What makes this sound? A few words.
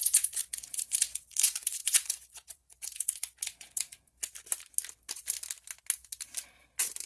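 plastic wrapper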